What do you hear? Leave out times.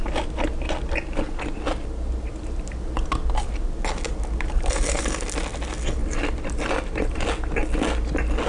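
Close-up crunching and chewing of crisp deep-fried Korean twigim (battered shrimp and vegetable fritters).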